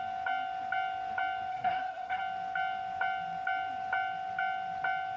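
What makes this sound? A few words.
level crossing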